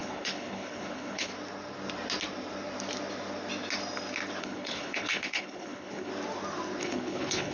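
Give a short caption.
Metal spoon clinking against a ceramic bowl while stirring a thick lentil paste: a dozen or more sharp, irregular clicks, bunched in places.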